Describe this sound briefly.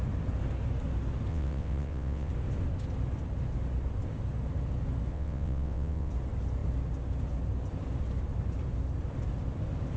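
Steady low drone of a MAN truck's engine and road rumble heard inside the cab while cruising at a constant motorway speed, with a few faint steady tones over the rumble.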